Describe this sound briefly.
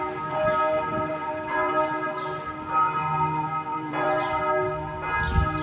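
Church bells pealing, several bells struck over and over so that their tones overlap in a continuous ringing.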